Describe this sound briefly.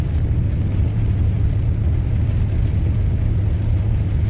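Steady engine and road noise heard inside a moving vehicle, a continuous low drone that does not change.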